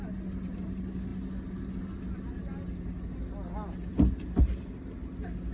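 Steady low hum of an idling vehicle engine among a large flock of goats, with a goat bleating briefly about three and a half seconds in. Two loud thumps follow close together just after the bleat.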